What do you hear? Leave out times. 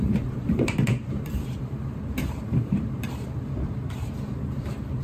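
Steady low rumble of a commercial wok range under a steel wok of simmering spaghetti.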